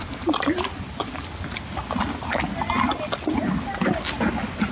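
Horse chewing a mouthful of hay up close: faint, irregular crunching.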